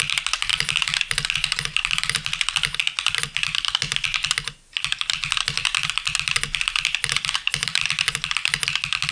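Fast continuous typing on a CannonKeys Cerberus aluminum mechanical keyboard with KeyBay W1 Black Diamond switches, an FR4 plate and PBT keycaps. The sound is clacky and somewhat hollow, with no case or plate foam inside. There is a short break in the keystrokes about four and a half seconds in.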